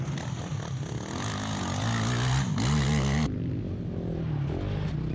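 Quad bike engine revving hard as it accelerates past, its pitch climbing and dropping with each gear change and throttle blip. About two-thirds of the way through it cuts abruptly to a duller, more distant mix of motocross engines.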